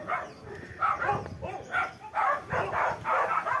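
A dog barking repeatedly, short barks coming several times a second.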